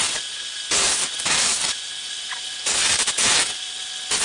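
A 1-inch belt and 5-inch disc bench sander runs with a steady motor whine. About five times, a wooden spatula is pressed to the abrasive in short strokes, each giving a loud hissing rasp.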